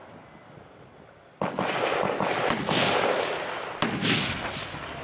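Gunshots at a 3-gun match: one shot at the start, then after a pause of about a second and a half a string of shots, the loudest about a second apart. Each shot trails a long rolling echo.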